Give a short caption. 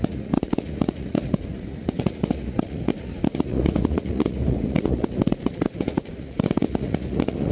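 Fireworks finale.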